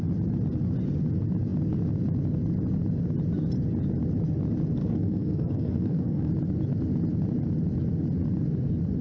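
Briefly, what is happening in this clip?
Steady, loud, deep drone of jet engines and rushing air inside an airliner's cabin, heard from a window seat over the wing.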